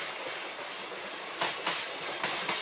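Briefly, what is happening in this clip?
Freight train's container flatcars rolling past, their wheels clattering over the rail joints.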